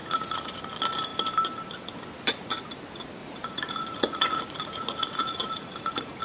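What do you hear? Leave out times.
Glass stirring rod clinking against the inside of a glass beaker as a suspension is stirred during an azo coupling.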